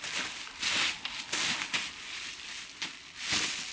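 Plastic bubble wrap crinkling and rustling irregularly as it is handled and pulled off a package, with a short knock about three and a half seconds in.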